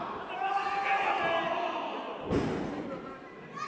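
A single heavy thud of a wrestler's body landing on the wrestling ring canvas about two and a half seconds in, over raised voices calling out.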